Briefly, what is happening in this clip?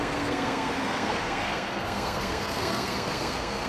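Steady construction-site din of machinery and activity.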